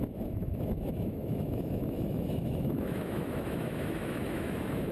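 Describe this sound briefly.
Wind buffeting the camera's microphone on a fast bicycle descent: a loud, steady rushing rumble.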